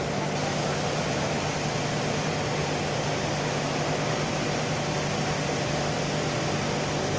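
Rotary aluminium melting furnace firing: its burner and combustion-air blower give a steady, even rush of noise with a constant low hum underneath.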